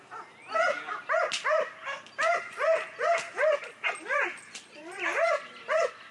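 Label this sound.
dog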